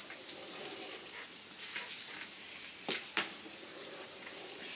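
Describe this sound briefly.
Steady, high-pitched chirring chorus of night insects. Under it are scattered light clicks and scrapes as a wooden stick works thick ugali in a metal pot over a wood fire.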